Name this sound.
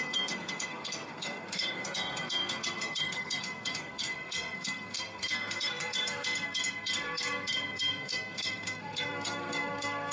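crossing bell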